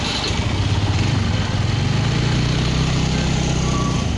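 A small engine running, a steady low drone that grows louder about a second in and drops away shortly before the end.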